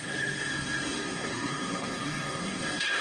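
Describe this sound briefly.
SawStop table saw with a dado stack cutting half-inch finger-joint slots in a wooden box side on a sled jig.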